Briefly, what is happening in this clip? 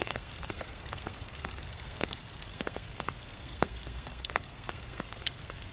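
Steady rain falling.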